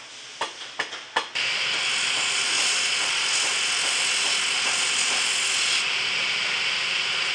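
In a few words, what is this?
belt sander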